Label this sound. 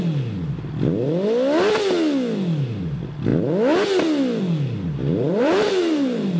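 motorcycle exhaust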